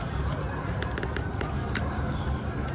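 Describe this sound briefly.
A flock of geese honking steadily in the distance, a continuous chatter of calls.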